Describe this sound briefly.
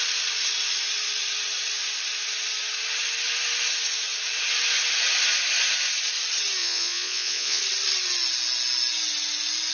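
Angle grinder running and cutting through a 15 mm copper pipe used as a ground rod.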